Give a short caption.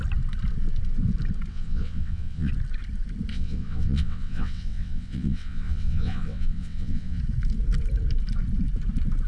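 Underwater sound picked up by a submerged camera: a low, muffled rumble of moving water, with swishes and bubbling from a swimmer's hand and fin strokes and scattered sharp clicks and knocks.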